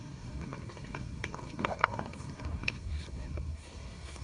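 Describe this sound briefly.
Metal kadai being handled and set on a brick wood-fire stove.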